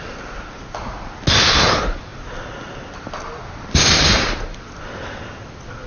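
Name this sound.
breathing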